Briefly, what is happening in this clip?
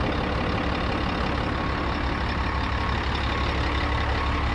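Scania 124's six-cylinder diesel engine running, heard at the exhaust pipe, back in running order after standing for 14 years. It idles steadily.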